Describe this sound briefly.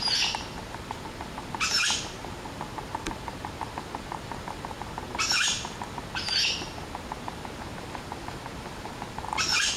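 Unidentified animals calling from the trees at night.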